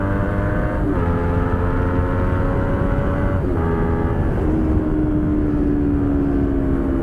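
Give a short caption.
Honda CBR250RR motorcycle engine under way at road speed, heard from the rider's seat.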